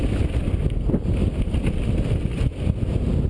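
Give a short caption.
Mountain bike running fast down a loose rocky trail: a constant rough rumble of wind on the microphone and tyres over gravel, with scattered sharp clicks and rattles from stones and the bike.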